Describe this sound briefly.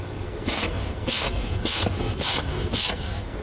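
Rubber hand air-blower bulb squeezed repeatedly, each squeeze a short hissing puff of air blowing dust out of an opened laptop's insides.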